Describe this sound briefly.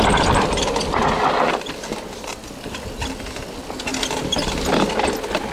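Wind buffeting the microphone and bike tyres rolling over the trail during an e-bike ride. The noise is loud and rough.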